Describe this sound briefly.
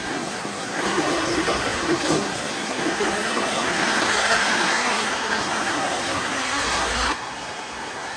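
AGARO Primo 1400-watt bagless canister vacuum cleaner running steadily, sucking up scattered debris through its floor brush. Its noise jumps in loudness and tone several times.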